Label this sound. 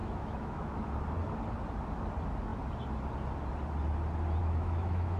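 rumble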